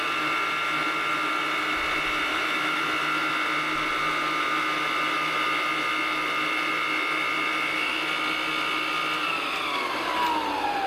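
Hamilton Beach stand mixer motor running steadily with a pitched whine while its beater creams batter in a steel bowl. About nine seconds in it is switched off and the whine falls in pitch as the motor spins down.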